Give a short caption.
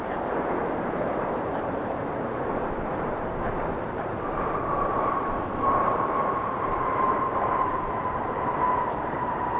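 Airbus A350-900 jet airliner passing by, its Rolls-Royce Trent XWB engines making a steady rushing jet noise.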